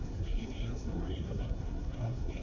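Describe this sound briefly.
Steady, loud road and engine noise inside a car cabin at highway speed, with faint scattered voice fragments over it.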